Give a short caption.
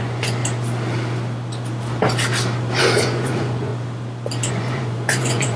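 Hands slapping, brushing and tapping against each other and against the shirt during sign language: scattered sharp clicks and short rustles.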